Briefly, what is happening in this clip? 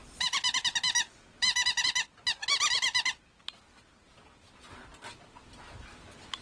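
Mame Shiba puppy at play among toys.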